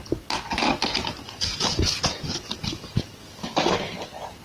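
Hands handling a CD album's packaging: a run of irregular clicks, taps and rustles.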